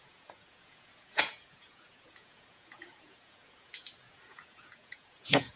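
A few faint, scattered clicks and taps. A sharp one comes about a second in, a few softer ones follow, and the loudest, fuller knock comes near the end.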